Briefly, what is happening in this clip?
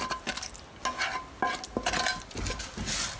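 Roasted vegetables being scraped from a glass baking dish into a stainless steel pot with a wooden spoon: about four sharp clinks that ring briefly, with soft scraping and sliding in between.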